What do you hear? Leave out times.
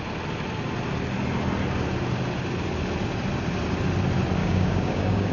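Diesel dump truck engine running, revved harder to drive the hydraulic hoist as the loaded tipper bed lifts.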